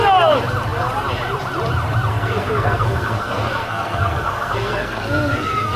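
Police car siren going in a rapid yelp, switching near the end to a slow wail that falls in pitch. Voices are shouting in the first moment.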